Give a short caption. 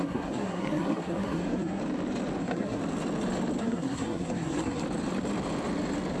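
Wheels of a gravity luge cart rolling down a concrete track, a steady low rumble.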